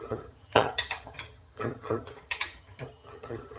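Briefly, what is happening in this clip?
Ratchet handle on a rack-and-pinion arbor press, converted to a broaching press, being worked stroke by stroke to push a keyway broach through the part.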